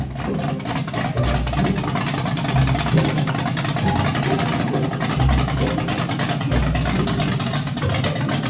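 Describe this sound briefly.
540 cubic-inch big-block Chevy V8 running loud through open headers with no exhaust system or mufflers.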